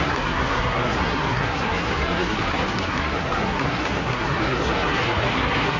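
Rain falling on a rooftop, a recorded ambience track: a steady, faint hiss with scattered drop ticks.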